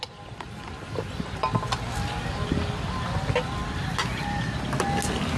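Light metal clinks and taps of a knife and ladle against bowls and pots, scattered a few times a second, several with a short ring. A low steady background rumble rises at the start.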